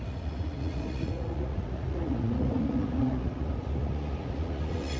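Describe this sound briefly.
Two NSWGR 42 class diesel-electric locomotives crossing a steel girder bridge.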